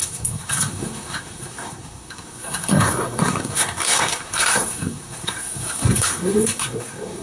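Scattered handling knocks and thumps a second or two apart, the sharpest about three and a half seconds in, with faint rustling between them.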